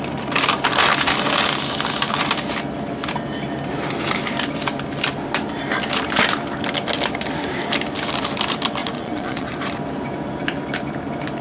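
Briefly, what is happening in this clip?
Plastic liner and parchment paper crinkling and rustling as a cake in a metal loaf tin is flipped over.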